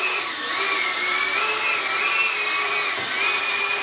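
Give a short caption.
Shendrones GeyserPhobe waterproof cinewhoop FPV drone, its motors and propellers whining as it drives across the water, the pitch wavering with throttle.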